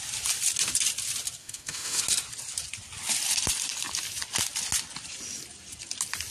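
Footsteps crunching through dry leaf litter and twigs, with leaves brushing past, in short bursts of rustling. About four sharp snaps stand out through the middle.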